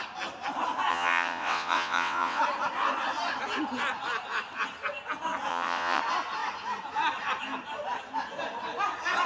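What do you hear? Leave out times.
A group of people laughing together in a laughter-yoga exercise: deliberate, long, rhythmic ha-ha laughs from many voices overlapping without a break.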